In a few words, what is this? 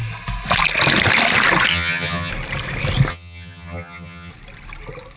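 water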